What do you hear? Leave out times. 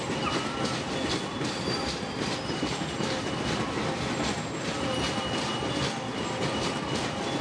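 Fairground spinning-car ride running: a steady rolling rumble and clatter from its wheels on the track.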